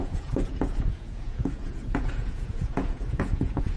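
Someone writing on a lecture board: a string of sharp taps and clicks, two or three a second, as the strokes are made.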